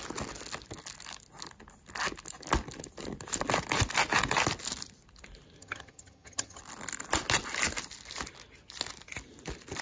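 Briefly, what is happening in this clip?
Plastic shrink-wrap being torn and peeled off a Blu-ray case, crinkling in irregular bursts with sharp clicks.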